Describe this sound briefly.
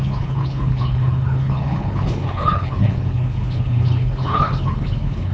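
Chickens clucking.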